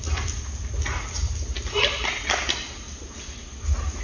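Footsteps of a person in boots and a large dog walking together across a bare concrete floor, a light run of steps over a steady low hum.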